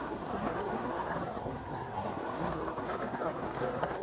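Wind and rough sea surf: a steady, dense noise, heaviest in the low end, with wind rumbling on the microphone. It cuts off suddenly near the end.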